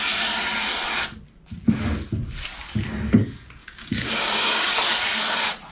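Coarse sandpaper wrapped round a flat stick being rubbed by hand across a planed timber face. There are two long, even strokes, one at the start and one near the end, with softer rubbing between them. It is a light scuff that opens up the grain and breaks up the plane's burnishing, so that glue can take.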